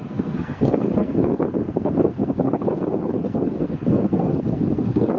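Wind buffeting the microphone: a loud, uneven rushing noise that swells and dips throughout.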